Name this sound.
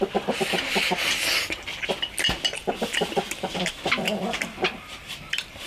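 chicken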